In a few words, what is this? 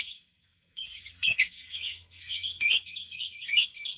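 lovebird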